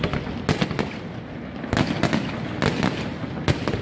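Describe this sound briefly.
Large aerial fireworks display.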